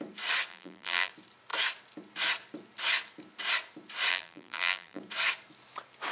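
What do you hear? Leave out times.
Hand sanding with a wood block wrapped in 150-grit sandpaper on a cello's curved wooden body.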